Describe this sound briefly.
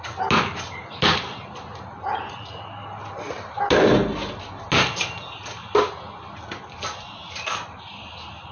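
Basketball bouncing hard and striking the hoop in a series of sharp, separate bangs.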